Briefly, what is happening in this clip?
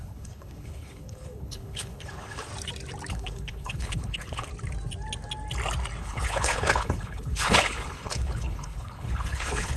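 Shallow pond water splashing and trickling as a person wades and pulls clumps of water plants out of it, water dripping back off them.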